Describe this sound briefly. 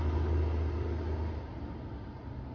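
Heavy coal truck driving past.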